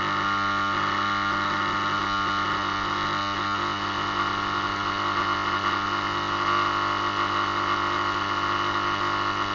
Poznan, Piatkowo district, Mateckiego street - door bell
when the door bell switch is pressed but not released, the door bell makes a wild buzz
Poznań, Poland, 6 October 2012, 16:32